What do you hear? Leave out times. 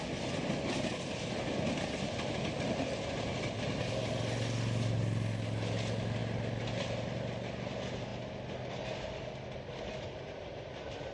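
Freight train of tank wagons rolling away, the wheels clacking over rail joints in a regular rhythm while the rumble slowly fades with distance.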